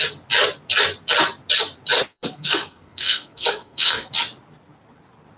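A run of about a dozen light mechanical clicks, roughly three a second, from a hand tool working screws on a mountain bike's chain-guide mount. The clicks stop about four seconds in.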